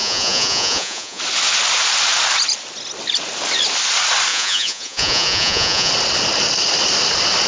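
Fast-forwarded shoreline ambience: surf and wind sped up into a steady hiss, with a few brief high squeaks and sudden jumps in the sound where the footage is skipped ahead.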